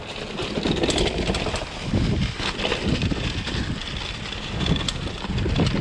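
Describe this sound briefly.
Wind buffeting the camera microphone while a 2021 Gravity FSX Comp mountain bike rolls fast over a dirt trail covered in dry leaves. The noise swells and dips with scattered knocks and rattles from the bike over the bumps.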